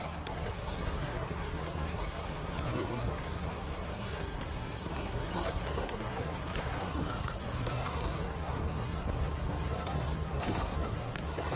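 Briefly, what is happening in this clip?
Shallow, rocky creek riffle flowing, a steady rush of water.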